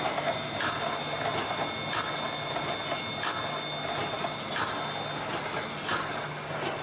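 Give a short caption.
Automatic brick force wire mesh welding machine running.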